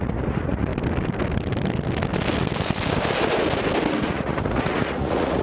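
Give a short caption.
Rushing air buffeting the microphone of a paraglider pilot's body-mounted camera in flight: steady, loud wind noise.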